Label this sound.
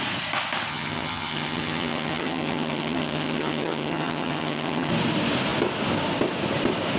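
motorboats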